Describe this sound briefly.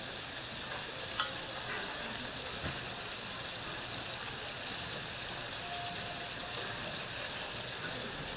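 Tteokgalbi, Korean minced short-rib patties, sizzling steadily as they cook, with a scattering of sharp clicks and taps.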